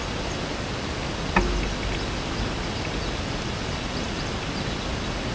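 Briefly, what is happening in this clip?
Steady outdoor background noise.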